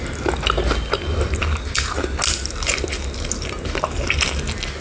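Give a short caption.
Close-miked chewing of a meal of rice and curry eaten by hand, with irregular sharp crunchy bites and mouth clicks.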